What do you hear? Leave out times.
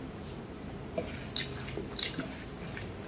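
Fingers mixing rice and lentil-fritter curry on a plate, giving soft wet squishes and scattered small clicks, along with chewing.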